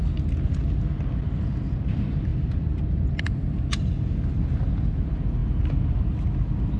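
Steady low outdoor rumble, with a few sharp clicks from small plastic bottles being handled and capped about three and three and a half seconds in.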